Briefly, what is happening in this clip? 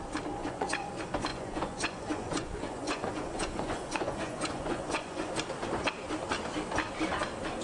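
Ravenglass & Eskdale Railway's 15-inch-gauge steam locomotive Northern Rock running slowly past as a light engine, steam hissing steadily.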